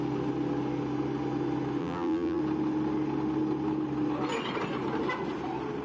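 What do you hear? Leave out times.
Bobcat mini excavator's diesel engine running steadily under hydraulic load while the machine levers itself onto a truck bed with its boom, the engine note shifting a couple of times as the controls are worked.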